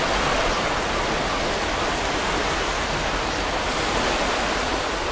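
Ocean surf washing onto a beach: a steady, even rush of breaking waves with no single crash standing out.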